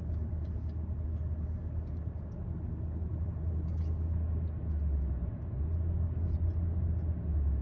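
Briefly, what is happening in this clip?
Car driving on a city road heard from inside the cabin: a steady low rumble of tyre and engine noise.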